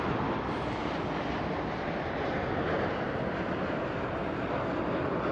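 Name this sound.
jet airliner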